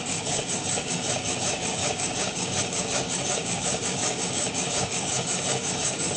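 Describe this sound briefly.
OO9 model locomotive running in place on a rolling road: its small electric motor and gears give a high steady whine over a fast, even rasping rhythm as the wheels and newly fixed coupling rods turn on the rollers.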